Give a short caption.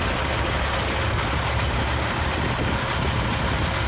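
Peterbilt 379 semi truck's diesel engine idling steadily.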